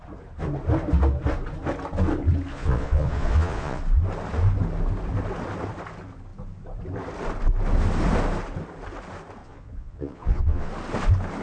The Sea in a Pipe - Aldeburgh, Suffolk, UK
Between Aldeburgh and Thorpness at this exact spot is an inspection cover through which can be heard the sea. It only occurs at certain states of the tide and weather. I have only heard it once when I made this recording. Recorded with a Mix Pre 3 and a Rode NTG3 shotgun mic.